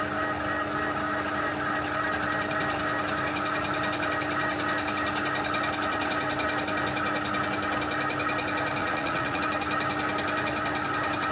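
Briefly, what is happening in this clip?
TOS FNK25A milling machine running up and face-milling an aluminium cylinder head in a light two-thou skim cut.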